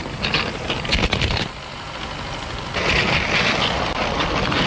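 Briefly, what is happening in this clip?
LEGO train running along plastic track, a rattling, whirring run of motor and wheel noise picked up by an onboard camera.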